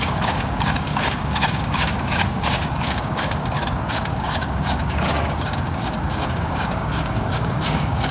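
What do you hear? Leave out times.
Horse's hoofbeats on wet gravel arena footing, a run of soft, quick clip-clops that grow fainter as the horse moves away.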